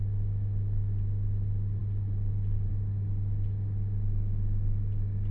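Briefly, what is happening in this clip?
JR Hokkaido 721 series EMU motor car (MoHa 721) under power, heard from inside the passenger cabin. A loud, steady low hum dominates: the 50 Hz AC booming typical of this thyristor phase-controlled train, which the uploader suspects is transformer hum. It sits over running rumble.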